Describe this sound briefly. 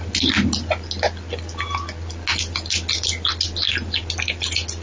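Close-miked biting and chewing of a brittle white stick.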